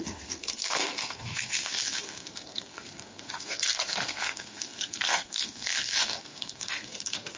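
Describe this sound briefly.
Clear plastic wrapping crinkling and tearing as hands pull it off a toy train engine, in irregular crackles and rustles.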